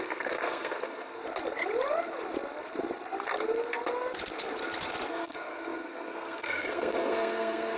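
Caulking gun dispensing self-leveling sealant into a sidewalk joint, its trigger clicking sharply about every two seconds. A faint steady hum sets in near the end.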